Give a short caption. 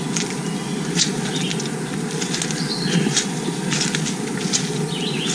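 Footsteps crunching through forest leaf litter, with scattered sharp snaps and clicks of twigs underfoot at an irregular pace.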